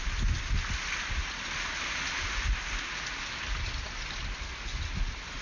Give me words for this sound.
Soundscapes > Nature
Atmospheric river 10/24/2021
Heavy downpours called Atmospheric rivers , California
heavy-rain, nature, atmospheric-river, rain, field-recordings